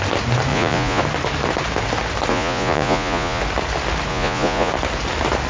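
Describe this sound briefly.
Steady rain pattering on a surface, with many separate sharp drop taps.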